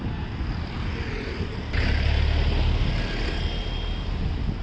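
Street traffic noise: a steady low rumble of road vehicles, growing louder about two seconds in.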